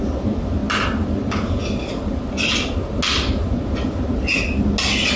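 Spoons scraping and clicking against a mixing bowl as cupcake batter is scooped out: about seven faint, short scrapes spread over a few seconds.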